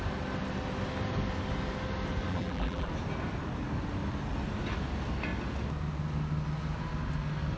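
Street traffic: motor vehicle engines running with a steady low hum, a second engine note joining about five and a half seconds in, and a short knock near the end.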